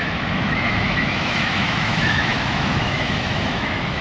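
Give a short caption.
Steady roar of a huge fire as derailed crude-oil tank cars burn, swelling louder now and then. A faint wavering high tone runs through it.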